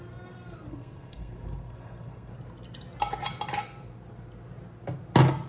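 Metal clinks and scrapes of a tuna can and its lid pressing drained tuna in a stainless-steel mesh strainer, clustered a little past halfway. Near the end comes one sharp metal knock of the spoon against the strainer, the loudest sound.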